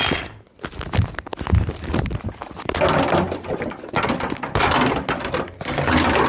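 Handling noise from the phone being moved about: rough rubbing and rustling against the microphone, broken by irregular knocks and thumps.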